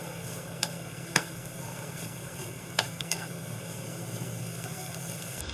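Chicken and vegetable stuffing sizzling in a frying pan as a spatula stirs it, with a few sharp clicks of the spatula striking the pan.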